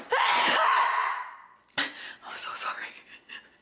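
A woman's loud, breathy vocal exclamation without words, trailing off after about a second and a half, followed by a sharp click about two seconds in and faint handling sounds.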